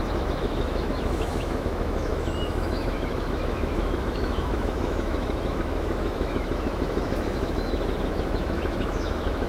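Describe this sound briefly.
Steady low rumbling noise of outdoor ambience on the microphone, with faint short bird chirps scattered throughout.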